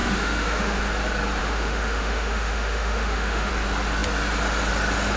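A car engine idling steadily: an even hum and rush that does not change.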